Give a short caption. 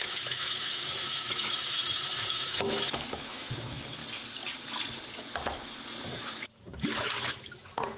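Tap water running into a stainless steel sink and splashing over a cabbage as it is washed by hand.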